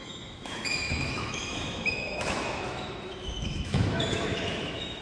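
Badminton doubles rally: rackets striking the shuttlecock in sharp cracks about once a second, with court shoes squeaking and thudding on a wooden sports-hall floor. The hall echoes each hit.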